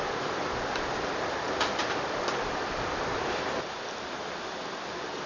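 Steady rushing noise of a busy kitchen, with a few light clinks of metal tongs and bowls. The noise drops a little about three and a half seconds in.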